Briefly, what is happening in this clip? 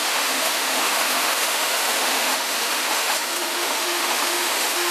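Steady rainfall: a dense, even hiss of rain with no single drops, gusts or thunder standing out.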